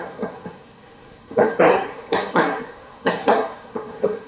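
Short metallic clanks and knocks from a John Deere X300 mower deck as the newly installed blade spindle's pulley is turned by hand to check it. There are about ten knocks at irregular spacing, the loudest about two seconds in.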